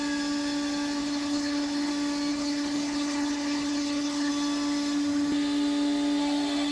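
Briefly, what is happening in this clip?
CNC router spindle cutting a line drawing into an MDF sheet.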